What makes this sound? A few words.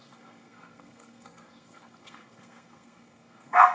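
dog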